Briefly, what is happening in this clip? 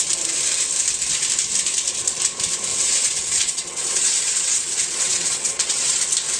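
Kitchen fire burning: a steady, loud hissing rush packed with fine crackles as the cupboards and contents burn.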